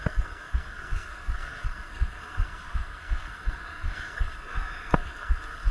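Dull thuds of footsteps on artificial turf, jolting a body-worn action camera about two to three times a second, over a steady hum, with a few sharp knocks and quicker, louder thuds near the end.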